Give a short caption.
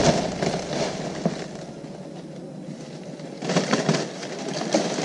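Dry palm fronds and leaf litter rustling and crinkling in repeated bursts as they are handled, with the small crackles of a campfire underneath.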